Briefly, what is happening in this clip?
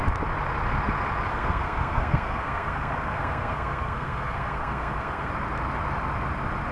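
Ford 6.0-litre Power Stroke V8 turbo diesel idling steadily.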